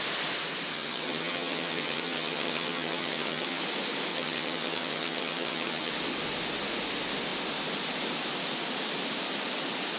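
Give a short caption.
St Columba Falls, a tall cascading waterfall, rushing steadily.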